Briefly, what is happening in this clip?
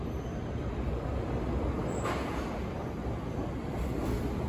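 New York City Subway A train approaching and pulling into an underground station, its rumble and wheel noise on the rails growing louder as it nears, echoing off the tiled walls.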